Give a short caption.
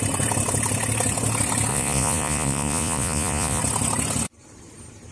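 Diesel locomotive engine running steadily at close range.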